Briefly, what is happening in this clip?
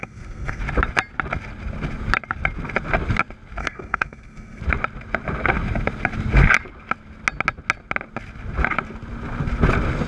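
A rigid inflatable speedboat driven by twin Yamaha 350 hp four-stroke V8 outboards running at speed, with a steady engine drone under rushing water and air. Frequent sharp thuds and splashes come as the hull slaps through the chop.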